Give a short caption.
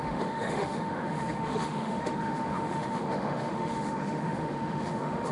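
Steady cabin noise of an Airbus airliner taxiing to the gate after landing, its jet engines at idle with one steady high whine running through. A low murmur of passenger voices sits under it.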